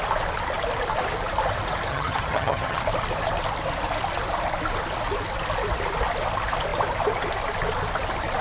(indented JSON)
{
  "title": "Genappe, Belgique - Ry d'Hez river",
  "date": "2017-04-09 16:40:00",
  "description": "The bucolic Ry d'Hez river, flowing quietly and recorded from a small pedestrian bridge.",
  "latitude": "50.60",
  "longitude": "4.50",
  "altitude": "108",
  "timezone": "Europe/Brussels"
}